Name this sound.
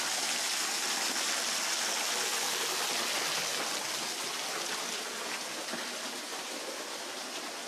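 waterfall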